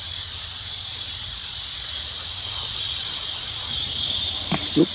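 Steady insect chorus, an even high hiss, over a low rumble, with a brief short vocal sound about four and a half seconds in.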